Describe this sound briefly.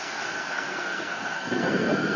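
Renfe Media Distancia passenger multiple unit passing close by a platform.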